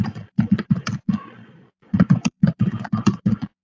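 Typing on a computer keyboard: quick runs of keystrokes with a short pause about halfway through.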